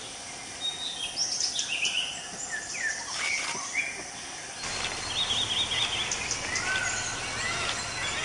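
Forest ambience: several birds chirping and giving short warbling calls over a steady background hiss. The background noise steps up about four and a half seconds in.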